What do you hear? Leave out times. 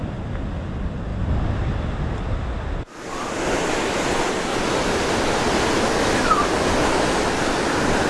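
Heavy surf breaking on a rocky shore.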